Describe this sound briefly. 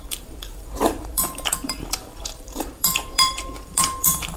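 Close-miked chewing and crunching of food.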